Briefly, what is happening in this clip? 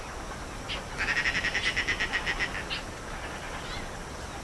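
Outdoor ambience with birds calling over a steady hiss.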